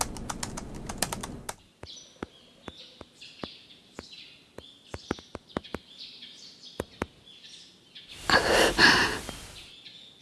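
Soft, irregular single key taps on a mobile phone as a message is typed, over faint high chirping in the background. Near the end, a short breathy rush of noise lasting about a second and a half.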